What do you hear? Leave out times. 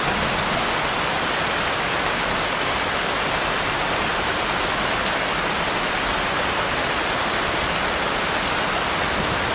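River rapids rushing steadily over rocks.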